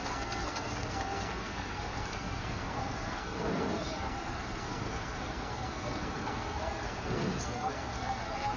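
Steady rumble and running noise inside a moving Amtrak passenger coach, with a murmur of voices under it. There is a single sharp click near the end.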